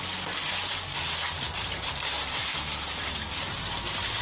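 Aluminium foil being crinkled and folded around a plate of crispy bacon, a continuous rustling crackle as it is wrapped.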